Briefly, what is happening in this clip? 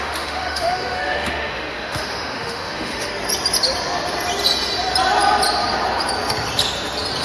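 A basketball being dribbled on a hard tiled floor during a pickup game, its bounces sounding as a string of sharp knocks, with players and onlookers talking in the background.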